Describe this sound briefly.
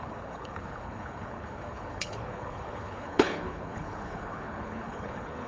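Coffee poured from an enamel percolator into a ceramic mug.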